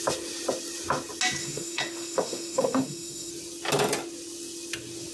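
Wooden spoon stirring diced onion in a stainless steel pot, tapping and scraping against the pot about every half second, with a longer scrape about four seconds in. Onion sizzling faintly in olive oil underneath.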